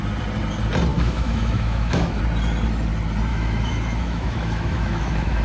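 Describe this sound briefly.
Heavy diesel earthmoving machinery running steadily.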